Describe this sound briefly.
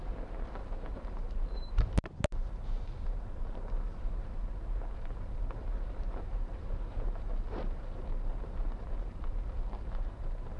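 Steady low rumble of a safari vehicle driving along, mixed with wind buffeting the microphone.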